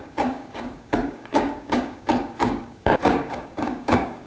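Chef's knife chopping macadamia nuts on a wooden cutting board: a steady run of knocks about three a second, the sharpest about three seconds in, stopping just before the end.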